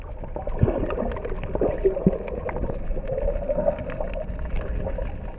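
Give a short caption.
Muffled underwater sound picked up by a camera below the surface: swirling water and bubbles with many small clicks and crackles, all dull and low.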